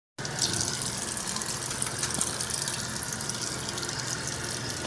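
Water running from a tap into a sink: a steady splashing hiss that starts about half a second in.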